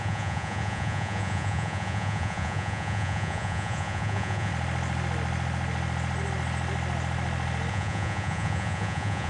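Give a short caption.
A vehicle engine idling steadily.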